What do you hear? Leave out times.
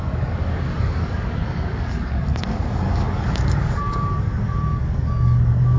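Steady low rumble of a vehicle engine running.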